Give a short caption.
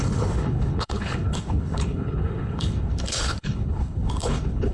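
A person eating close to the microphone: chewing and biting food.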